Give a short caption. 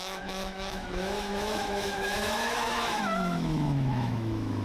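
Toyota Corolla KE70 drift car engine held high in the revs, dipping and surging again and again as it is driven sideways, with the tyres squealing and skidding throughout.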